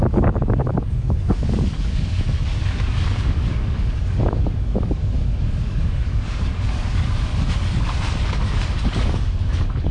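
Wind buffeting the microphone of a moving car over a steady low road rumble, with tyre hiss from the wet lane surface swelling twice. A few short crackles and taps come near the start, about four and a half seconds in and near the end.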